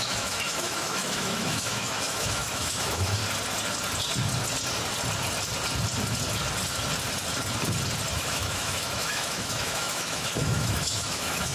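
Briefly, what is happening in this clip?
Steady rushing, water-like noise from a dance piece's soundscape played over the house speakers, with soft low thuds now and then.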